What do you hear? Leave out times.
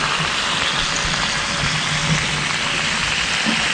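Lobsters sizzling on the hot ridged plate of a George Foreman electric grill: a steady frying hiss.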